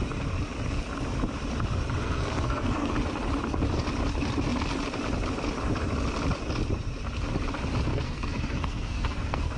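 Mountain bike rolling fast down a dirt flow trail: tyre noise and wind on the microphone, with scattered clicks and rattles from the bike. It gets quieter shortly before the end.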